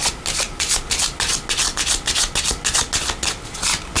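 A deck of oracle cards shuffled by hand: a quick run of crisp card slaps and flicks, several a second, thinning out near the end.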